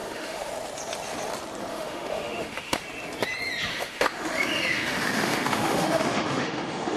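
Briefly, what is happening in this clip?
Skateboard wheels rolling over asphalt.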